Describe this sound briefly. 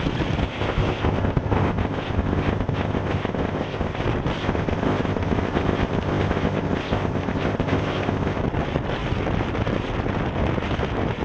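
Steady wind noise buffeting the microphone over the road rumble of a Kaabo Wolf King GT electric scooter riding along a paved street.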